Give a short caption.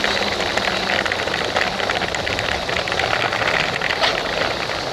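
Lego train running on plastic track, heard from a camera riding on it: the electric train motor gives a steady low hum under a constant run of rapid clicking and rattling from the wheels on the track.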